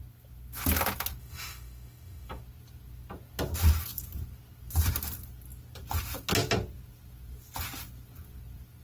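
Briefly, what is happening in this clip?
Bearded dragon biting and chewing a slice of mango.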